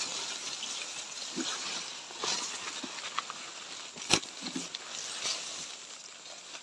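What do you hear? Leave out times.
Grass blades and leafy stalks rustling and snapping as someone pushes through dense riverbank vegetation, with many sharp clicks and crackles.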